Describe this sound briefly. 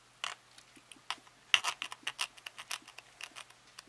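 X-Acto hobby knife cutting and scraping through warmed soft vinyl flash, with handling of the part.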